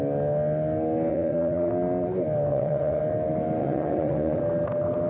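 Bajaj Pulsar RS200's single-cylinder engine pulling under acceleration, its pitch climbing slowly, dropping sharply once about two seconds in at an upshift, then climbing again in the next gear.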